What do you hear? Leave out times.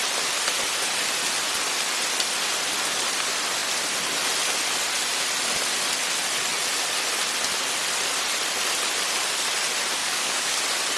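Rain falling steadily on a porch and its surroundings: a dense, even hiss that holds level throughout.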